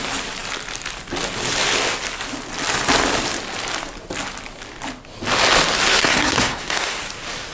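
Pink anti-static plastic bag crinkling and rustling as it is pulled off a rack-mount network switch, loudest in a burst about five to six seconds in.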